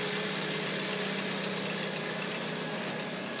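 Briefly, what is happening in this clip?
Farm tractor diesel engines running steadily.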